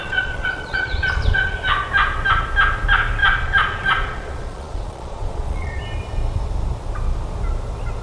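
Hen turkey yelping: a quick run of yelps in the first four seconds, then a few fainter yelps about six seconds in, a real hen answering.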